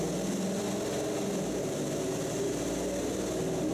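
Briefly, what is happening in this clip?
A 2015 Ram 1500's 5.7L Hemi V8, fitted with JBA long-tube headers and a mid-pipe, running on a chassis dyno. The exhaust note is loud and steady throughout.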